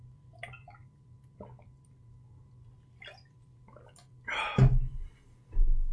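Drinking from a bottle: faint small liquid and swallowing sounds, then a brief louder noise about four and a half seconds in and two low thumps near the end.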